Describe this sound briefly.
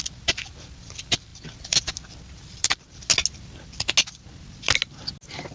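Carving knife cutting into a small stick of wood, a run of short, sharp slicing clicks at irregular intervals as shavings come off.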